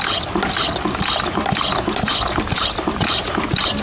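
Hand pump on a portable shower's water tank being worked up and down in a steady rhythm, each stroke a short hiss with clicks, building pressure in the tank to feed the shower head.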